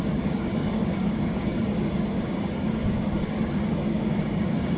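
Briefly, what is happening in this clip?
Steady engine drone of a Lion Air airliner taxiing, heard inside the passenger cabin, with most of its weight in a low hum.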